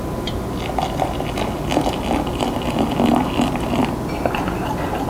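Hot water poured from a stainless steel kettle into a glass mug, a faint steady trickle and splash. Two soft knocks right at the start.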